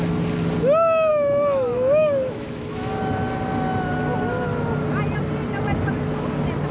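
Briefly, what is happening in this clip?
Towing motorboat's engine running steadily under a rush of wind and water spray on the phone's microphone, with a few shouts from the riders.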